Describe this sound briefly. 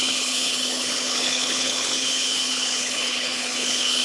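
Electric hand mixer running steadily, its beaters churning through thick cake batter in a bowl: a constant motor hum with a high whine.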